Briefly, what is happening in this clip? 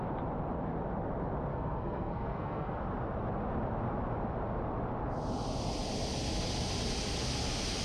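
Loud, steady rush of the Sgwd yr Eira waterfall heard close up from behind its curtain of falling water.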